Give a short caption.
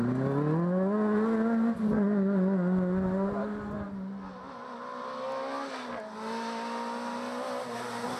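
Two-litre Group A Fiat Ritmo's four-cylinder engine revving hard through a cone slalom.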